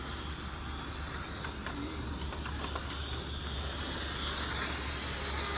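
RC oval race cars whining steadily as they lap the banked track, one high pitch that swells a little as the cars come past, over a low steady hum.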